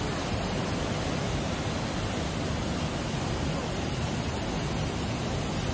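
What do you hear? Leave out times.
The Rhine Falls thundering at close range: a large river waterfall giving a loud, steady roar of crashing white water.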